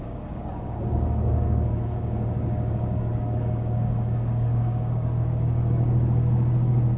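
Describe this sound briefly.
Semi truck's diesel engine heard from inside the cab, running steadily.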